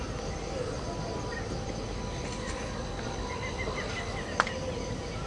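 Steady outdoor background noise with faint high chirps, and a single sharp click about four and a half seconds in.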